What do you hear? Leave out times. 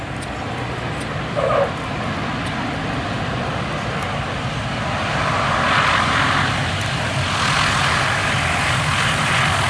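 Boeing B-29 Superfortress's four Wright R-3350 radial engines, a steady low drone as the bomber comes in to land, swelling into a louder rumble as it rolls out close by. After a sudden cut, the engines run on steadily at a higher hum on the ground.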